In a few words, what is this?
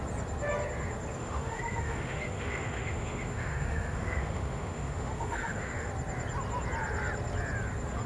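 bird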